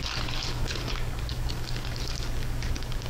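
Pokémon trading cards being handled and flipped through: soft rustling and crinkling with small flicks and taps, thickest about half a second in.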